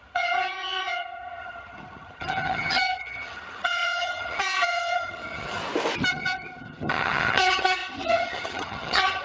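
Horns of SNCF TER regional trains sounding a run of short and longer blasts, one train after another. The rush of a passing train lies under the later blasts, and the sound cuts off abruptly near the end.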